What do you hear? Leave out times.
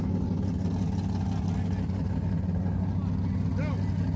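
Drag-racing street car engines running loud and steady at the line.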